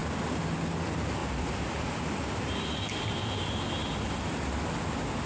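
Steady, fairly loud wash of outdoor background noise with some low rumble. A brief high tone sounds about two and a half seconds in, with a sharp click in the middle of it.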